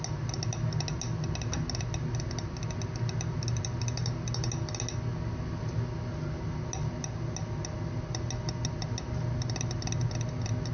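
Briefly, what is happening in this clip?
Fingernails tapping and clicking lightly on a glass flower vase, in quick, irregular runs with short pauses.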